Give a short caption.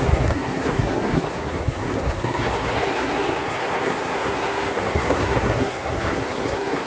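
Small waves washing in over shoreline rocks, a steady rush of churning seawater.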